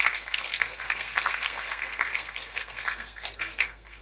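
Audience clapping, a dense patter of many hands that gradually dies away toward the end.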